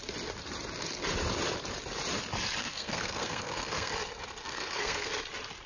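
Plastic bags rustling and crinkling unevenly as hands dig through them.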